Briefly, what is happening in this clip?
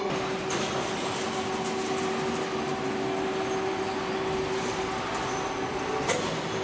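Steady electric hum and mechanical noise of the lifting and bogie-handling machinery in a railway bogie-exchange shed.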